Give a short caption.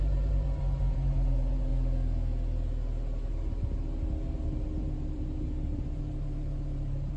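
Volkswagen Jetta MK5 2.5 inline-five on its stock two-muffler exhaust, running just after a cold start.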